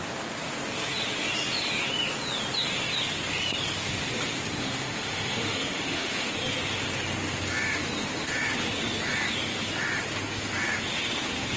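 Wind blowing steadily through leaves, with birds calling over it: quick chirps in the first few seconds and a run of five short, evenly spaced calls in the second half.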